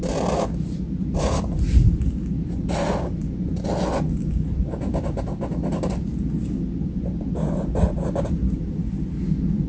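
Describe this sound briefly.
Felt-tip marker scratching across paper in many short, separate strokes as jagged fur lines are drawn, over a steady low hum.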